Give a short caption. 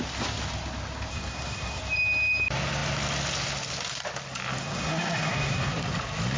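UAZ-469 off-roader's engine revving up and down several times as it crawls through a thicket, with twigs and branches cracking and snapping under the tyres and against the body.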